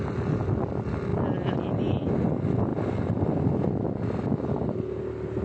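Motorcycle running at riding speed, its engine drone mixed with heavy wind buffeting on the microphone.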